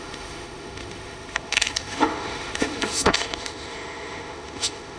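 Scattered clicks and light knocks from a handheld camera being moved and handled, over a faint steady room hiss. A cluster of clicks comes about two seconds in, and the sharpest knock a little after three seconds.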